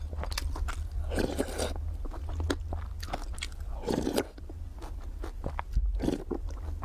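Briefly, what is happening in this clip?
Close-miked eating sounds: crunching and chewing of a fried beef pie, with a few longer wet slurps of soup noodles and many small mouth clicks, over a steady low hum.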